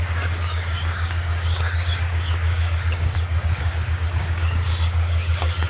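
Rural field ambience: scattered small bird chirps over a steady low hum, with a few faint clicks now and then.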